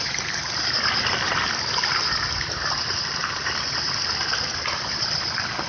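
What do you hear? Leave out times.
Light rain falling on floodwater and leaves, with scattered drips and ticks, over a steady high-pitched drone.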